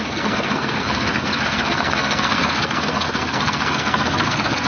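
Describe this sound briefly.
A WWII fighter's radial engine running steadily at low power as the plane taxis, its propeller turning.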